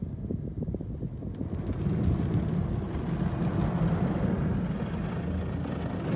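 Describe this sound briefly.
High-pressure water jets of an automatic car wash blasting against the car's windshield and body, heard from inside the cabin as a dense, intense rushing.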